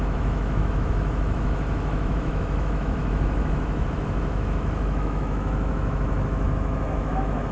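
A ship's engine machinery running steadily at sea: an even, low drone with a constant hum over it.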